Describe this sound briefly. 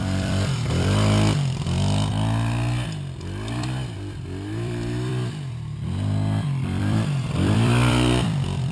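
A dirt bike and an ATV riding laps on a tight circular dirt track, their engines revving up and dropping back over and over.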